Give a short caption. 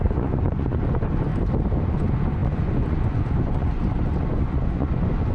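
Steady wind noise buffeting the microphone of a camera on a racing bicycle moving at speed.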